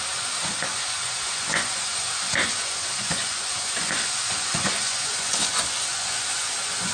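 Mushrooms sizzling steadily in oil in a frying pan, with a kitchen knife slicing a tomato and knocking on a wooden cutting board: a few sharp knocks, the loudest two about one and a half and two and a half seconds in.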